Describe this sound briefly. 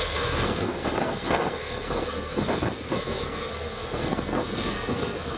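A boat's engine running on the water, with wind buffeting the microphone in irregular gusts.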